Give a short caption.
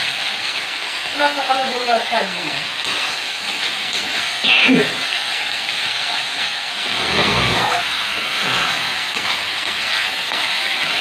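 Spice paste of ground onion, chilli, ginger and garlic with cumin and turmeric sizzling as it fries in oil in an aluminium kadai, stirred and scraped with a metal spoon.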